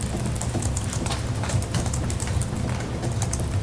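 Irregular light clicking of typing on a computer keyboard, over a low steady room hum.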